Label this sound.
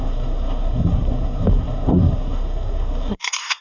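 camera shutter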